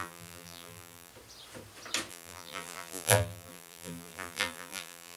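Thick solid-wood cabinet doors being hung on their metal hinges and pushed shut against magnetic catches: a handful of separate wooden knocks and clicks, the sharpest about three seconds in.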